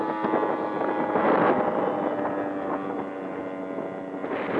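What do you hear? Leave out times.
Radio-controlled model aeroplane's engine droning steadily at full throttle in flight.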